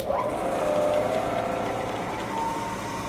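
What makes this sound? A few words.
milling machine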